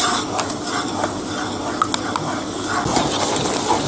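Wooden spoon stirring a thick flour-and-stock sauce in a non-stick frying pan as it is brought to the boil: faint, soft stirring with a few small ticks.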